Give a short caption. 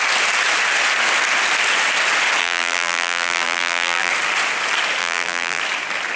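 Audience of students applauding: a couple of early claps.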